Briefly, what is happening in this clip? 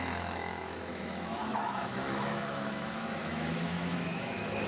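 Racing kart engines running on track, their pitch rising and falling as the karts accelerate and slow.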